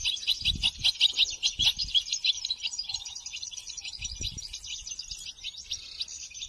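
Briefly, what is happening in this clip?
European goldfinches singing, a continuous rapid high twittering.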